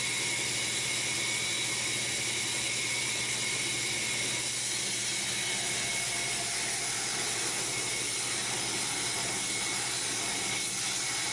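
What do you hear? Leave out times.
Belt grinder running with a steady high whine as a long steel sword blade is held against the abrasive belt, grinding the steel and throwing sparks.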